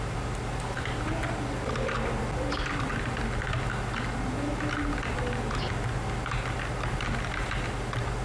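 Typing on a computer keyboard: a run of irregular key clicks that starts about half a second in and stops shortly before the end, over a steady low hum.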